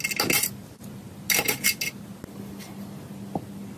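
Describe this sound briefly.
Small metal parts clinking and clicking as they are handled and set down one by one on a hard surface.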